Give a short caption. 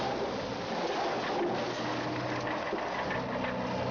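Crawler bulldozer running steadily under load with a constant rattle as its blade pushes through a hedge and small trees.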